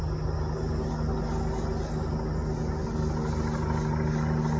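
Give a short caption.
Helicopter running steadily: a constant engine hum over an even, low rotor beat.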